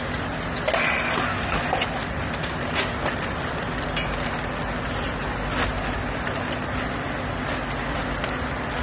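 Short sharp clicks and knocks of plastic bale strapping and a handheld battery strapping tool being handled, bunched about a half to one and a half seconds in, over a steady low machine hum.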